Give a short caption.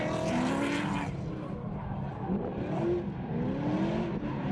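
Two drift cars in a tandem run: their engines rev hard in repeated rising sweeps as the drivers work the throttle, over the screech and hiss of tyres spinning and smoking sideways.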